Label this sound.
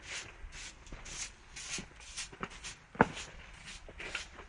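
footsteps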